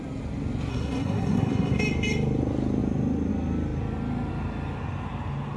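Electric heat gun running, its fan blowing steadily as it softens a vinyl decal. A motor vehicle engine swells and fades behind it, loudest about one and a half to two and a half seconds in.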